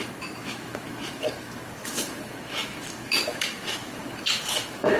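Close-up eating sounds: a scatter of soft crunches and mouth clicks as food is chewed, a little louder near the end.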